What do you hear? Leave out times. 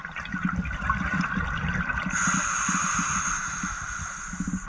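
Scuba diver's regulator breathing heard underwater: a bubbling gurgle of exhaled air.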